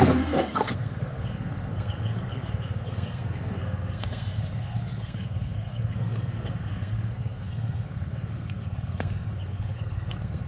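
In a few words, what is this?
insects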